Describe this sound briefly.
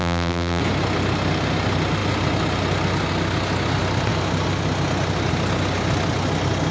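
Diesel engine of a bucket loader (kepçe) running steadily as it carries goat kids in its bucket.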